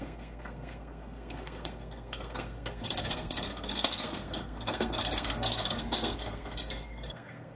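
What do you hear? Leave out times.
Small metallic clinks and rubbing as copper tubing and a fitting are handled and pushed together.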